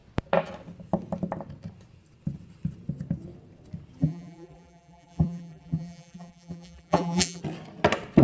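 Scattered clicks, taps and rubbing of hands and metal: slip-joint pliers gripping a small lead part while a threaded rod is turned by hand into its tapped hole, with a louder run of scraping and rubbing near the end.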